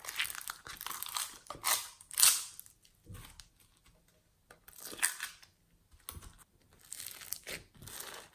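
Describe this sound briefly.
Foam-bead clay and glossy slime being pressed, folded and stretched by hand in a glass dish: irregular crunching and crackling of the foam beads with squishing slime, and a few louder sharp pops.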